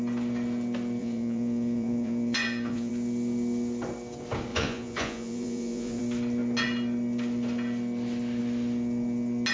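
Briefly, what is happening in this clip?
Antique platen printing press running.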